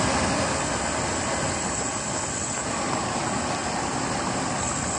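Steady rushing noise of a large kadai of thin fish curry boiling hard over a burner turned up high.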